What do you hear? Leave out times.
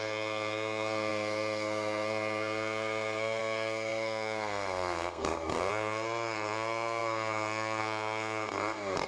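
Stihl chainsaw running at high revs while ripping a coconut log lengthwise.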